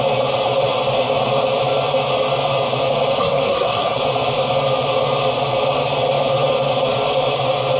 Court-St.-Étienne, Belgique - Gas treatment
This plant is a place where odour is added to the gas. Normally, the gas has no special odour ; to be detected by people in case of emergency, an odour is artificially added. The sound is a very high pressure gas pipe.
Court-St.-Étienne, Belgium